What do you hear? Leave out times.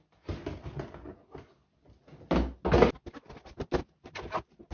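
Clear plastic shoe boxes being pulled out and stacked on one another: a series of knocks and thuds.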